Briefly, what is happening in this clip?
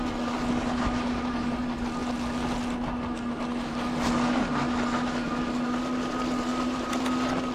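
Rear hub motor of an Aventon Aventure fat-tire e-bike whining at a steady pitch under power, over the rushing noise of fat tires rolling through snow.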